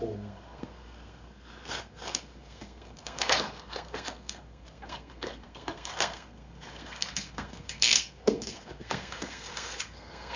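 Yellow utility knife cutting through the tape and cardboard of a mailer package, in short scraping and rasping strokes, with rustling as the package is turned in the hands. The loudest cut comes about eight seconds in.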